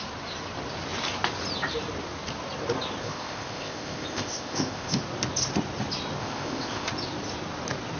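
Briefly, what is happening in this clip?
Soft wet clicks and squeaks of fingertips pressing into oiled balls of dough in a glass dish.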